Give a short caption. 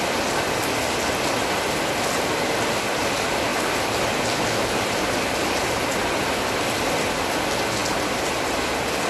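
Steady rain falling on a leafy tree, with faint scattered drop ticks through the even hiss.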